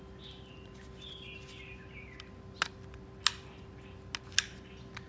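Birds chirping faintly in the first couple of seconds, then about five sharp clicks in the second half as the disassembled drill's parts are handled, over a steady faint hum.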